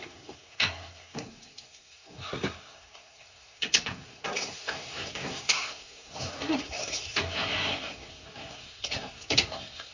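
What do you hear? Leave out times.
Food sizzling in a frying pan while a metal utensil scrapes and stirs it, in repeated short strokes.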